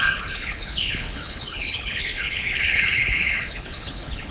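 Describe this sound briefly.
Bush ambience: many small birds chirping and calling in short quick notes.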